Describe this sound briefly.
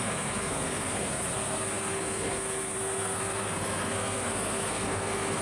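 A '102' rice combine harvester running steadily as it cuts and threshes rice: a loud, even machine noise from the engine and threshing works.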